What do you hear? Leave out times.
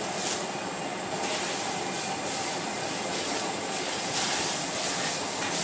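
Noodles cooking in broth in a large steel wok, stirred with long chopsticks.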